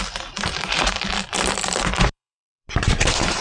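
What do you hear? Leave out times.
A sheet of paper being peeled off a paint-covered gel printing plate, crackling and rustling as it pulls free of the tacky paint.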